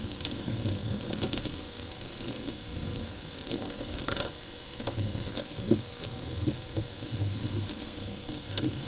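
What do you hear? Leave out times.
Small clicks and light rattles of hands handling a multimeter's circuit board and plastic case, taking out the small self-tapping screws that hold the board in place. The clicks come irregularly.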